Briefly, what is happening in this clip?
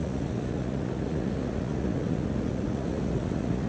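Wind buffeting the microphone, with surf breaking behind it: a steady low rushing noise with no break.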